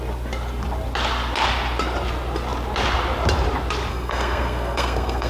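Badminton rally: sharp, crisp racket strikes on a shuttlecock, several at uneven intervals, the loudest about one and a half seconds in.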